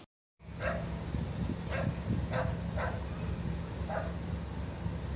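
A dog barking five times at uneven intervals over a steady low hum, after a brief dropout of the sound about half a second in.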